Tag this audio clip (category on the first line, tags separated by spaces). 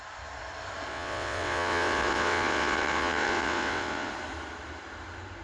Soundscapes > Urban
Drive-by field-recording